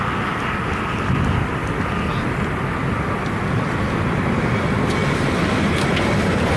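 Airbus A380 jet engines (Engine Alliance GP7200 turbofans) running as the airliner rolls out along the runway after touchdown: a steady low rumble with a faint whine, growing slowly louder as the aircraft approaches.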